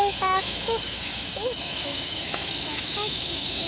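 Steady high-pitched drone of insects, with a few brief voice sounds scattered through.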